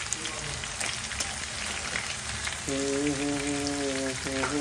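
Chicken pieces frying in oil in a pan: a steady sizzle with fine crackles. A brief steady hum joins in about three seconds in.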